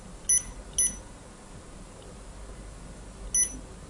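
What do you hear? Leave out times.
Touchscreen controller of a Holtop energy recovery ventilator beeping as its mode button is pressed to cycle through display modes.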